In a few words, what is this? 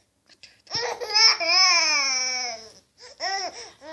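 baby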